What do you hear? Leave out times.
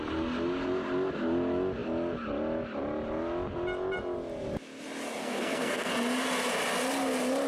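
Red Audi A4 rally car driven hard through corners: the engine revs up and drops back again and again with throttle and gear changes, and the tyres squeal as it slides. The sound changes abruptly a few times where one corner's clip cuts to the next.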